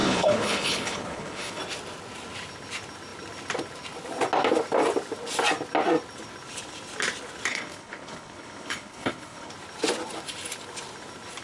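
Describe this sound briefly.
Scattered clicks, knocks and light rattles of gloved hands and tools working a serpentine belt onto the pulleys of an Audi 2.8 V6, in irregular clusters.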